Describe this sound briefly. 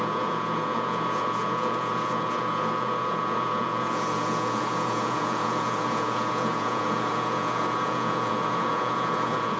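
Metal lathe running steadily with a constant gear whine.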